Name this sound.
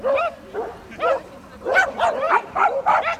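dog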